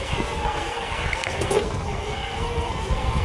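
Mountain bike riding over a dirt forest singletrack: a steady low rumble from the tyres on the trail and wind on the microphone, with a steady slightly wavering whine over it. There is a single sharp knock from the bike about one and a half seconds in.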